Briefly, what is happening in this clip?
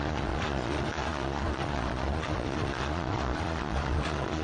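An EMD-built WDP4 diesel-electric locomotive, a 16-cylinder two-stroke, approaches and passes at speed.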